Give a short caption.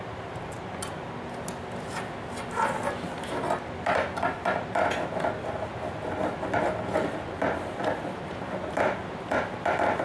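Hand screwdriver driving a small screw through an RC model truck's servo mount into its chassis rail.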